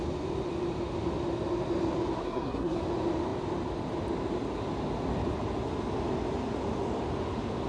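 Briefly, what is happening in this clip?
Alstom metro train heard from inside the passenger car as it pulls away.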